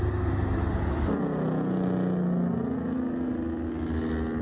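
Diesel semi truck's engine accelerating as it pulls past with a tanker trailer: a steady heavy rumble whose pitch drops about a second in, then slowly climbs.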